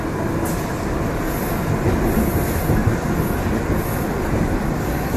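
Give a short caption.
EP2D electric multiple unit running along the line between stations, heard on board: a steady rumble of wheels on rail and running gear.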